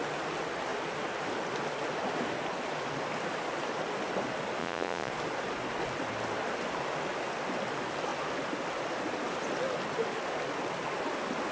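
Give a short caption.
A stream rushing steadily, with a few faint clicks now and then.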